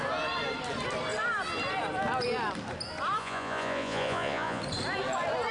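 Basketball game on a hardwood gym floor: many short, sharp squeaks of sneakers as players run and cut, with the ball bouncing, over spectators' chatter.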